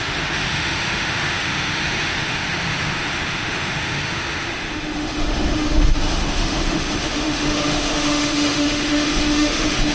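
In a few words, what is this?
farm machinery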